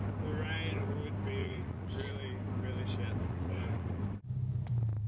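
Steady low drone of a car driving, heard from inside the cabin, with faint voices over it. The drone breaks off briefly about four seconds in and comes back a little higher, and speech starts near the end.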